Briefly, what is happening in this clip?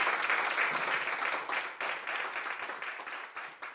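Congregation applauding.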